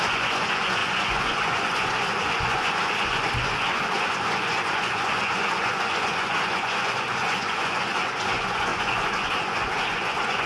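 Large seated audience applauding: a dense, steady clapping of many hands.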